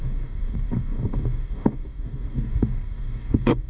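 A low steady hum with soft, irregular thumps and knocks over it.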